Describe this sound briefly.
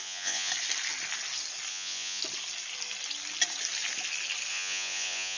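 Fish pieces frying in hot oil in a steel kadai with a steady sizzle, broken by a few sharp clicks of a utensil against the pan as the pieces are turned.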